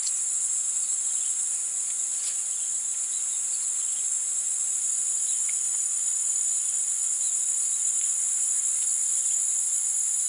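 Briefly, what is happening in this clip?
A steady, high-pitched chorus of insects singing without a break.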